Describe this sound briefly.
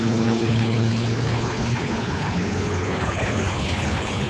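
City road traffic with buses and heavy trucks driving past, their engines and tyres running steadily.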